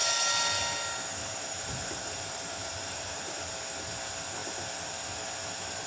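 Steady low hiss and hum from a VHS tape playing a blank stretch between trailers, heard through a TV speaker; a faint tone fades out about a second in.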